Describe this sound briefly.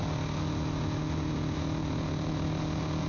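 Motorcycle engine running steadily while the bike is ridden at speed, with even wind and road noise over it.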